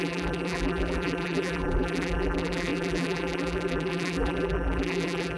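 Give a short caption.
Steady rush of flowing river water, an even noise that holds at one level.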